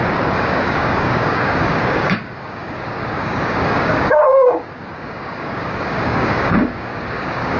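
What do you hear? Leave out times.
Beagle giving alarm barks at an upright vacuum cleaner it takes for an intruder.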